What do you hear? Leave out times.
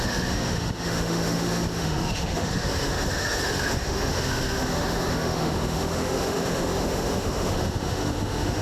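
RX-250 go-kart engine running hard over a lap, its pitch climbing on the straights and dropping for the corners, with wind rushing over the onboard microphone. Tyres squeal briefly through two corners.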